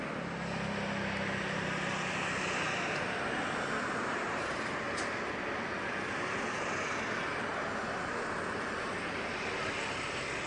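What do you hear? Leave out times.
Airliner jet engines at takeoff power.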